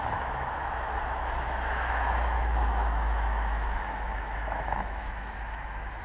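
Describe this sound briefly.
Wind buffeting the camera's microphone.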